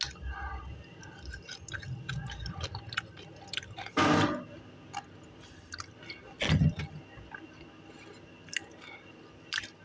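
Close-miked chewing of something hard and crunchy, slate pencil going by the video, with small mouth clicks and two much louder crunches, about four and about seven seconds in.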